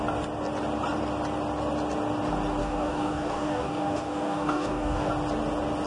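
Mustard seeds sizzling in hot oil in a nonstick pan as they are stirred with a wooden spatula, with a few faint, scattered pops as the seeds just begin to crackle. A steady hum runs underneath.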